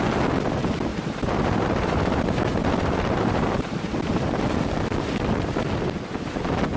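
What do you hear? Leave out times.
Category 4 hurricane wind buffeting the microphone.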